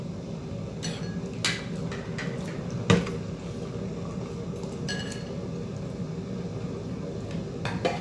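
Utensils clinking against bowls and a metal hotpot during a meal: several sharp clinks, the loudest about one and a half and three seconds in, over a steady low hum.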